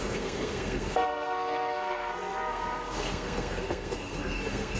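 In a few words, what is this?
freight train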